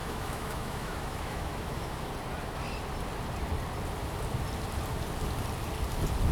安瀾國小, Jinsha Township - Next to playground
Next to playground, Wind, Student
Zoom H2n MS +XY